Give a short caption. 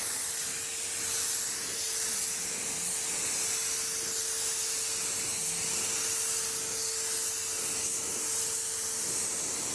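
YT160 (R500) low-volume, low-pressure spray gun spraying a coat of clear with a steady hiss of air and atomised paint, over a faint steady tone.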